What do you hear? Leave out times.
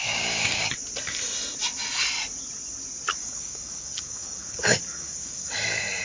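Hands splashing and scooping in shallow river water and wet sand, in many short splashes.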